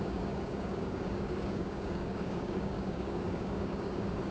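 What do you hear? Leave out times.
Honda N-BOX Custom kei car at a steady expressway cruise: its 660 cc turbocharged three-cylinder engine holds one even hum under constant tyre and road noise.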